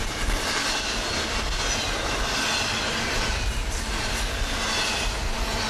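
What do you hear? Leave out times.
Double-stack intermodal freight train's well cars rolling past at close range: a steady rumble and rattle of steel wheels on the rails, with a few louder clanks.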